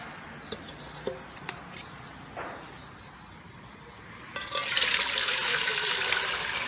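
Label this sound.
pouring water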